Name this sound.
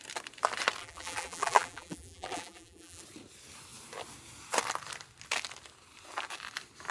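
truck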